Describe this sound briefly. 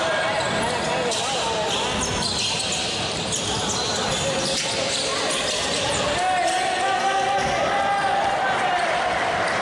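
A basketball being dribbled on a hardwood gym floor during play, with players and spectators calling out and shouting in the hall.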